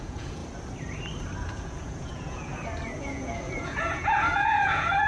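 A rooster crowing once, a long call of about a second and a half in the second half.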